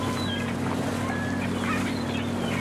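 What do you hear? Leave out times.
Steady hum of a model tugboat's Speed 600 electric motor and drive, picked up on board while it cruises, over a wash of water and wind noise.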